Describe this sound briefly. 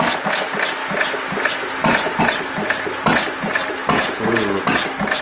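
Small Briggs & Stratton engine fitted with a see-through glass cylinder head, running unevenly: irregular clattering knocks over a steady hum.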